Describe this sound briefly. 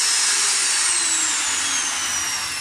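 Total 850W corded impact drill running free with no load: a steady high motor whine.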